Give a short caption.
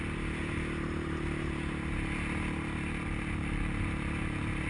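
ATV engine running steadily under way over sand, heard from a helmet-mounted camera with wind rumbling on the microphone.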